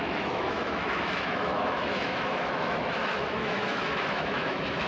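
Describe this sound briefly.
Harrier II jump jet's Pegasus turbofan running at high power in slow, jet-borne flight with its exhaust directed downward.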